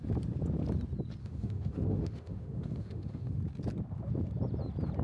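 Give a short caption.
Footsteps on a stone-paved path, heard as a run of short knocks, under wind buffeting the microphone with a low rumble that rises and falls with the gusts.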